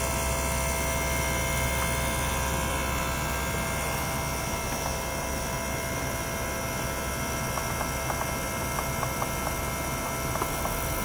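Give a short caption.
Ultrasonic cleaner (42 kHz, 26 W) running with water in its tank: a steady hum with many fixed tones.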